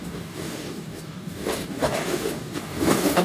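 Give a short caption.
Canvas straitjacket rustling and scraping, with its buckles and metal rings clinking, as the wearer struggles out of it and pulls it off over his head.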